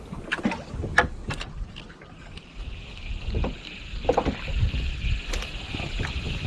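Wind buffeting the microphone on a small boat at sea, a constant low rumble with scattered knocks. An even hiss comes in about two seconds in and holds.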